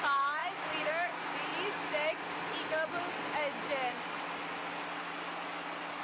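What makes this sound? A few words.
pickup engine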